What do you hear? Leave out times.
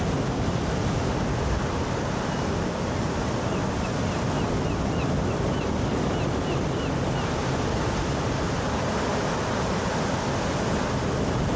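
Heavy storm surf breaking and surging against a concrete sea wall, loud and continuous, with gale-force wind buffeting the microphone.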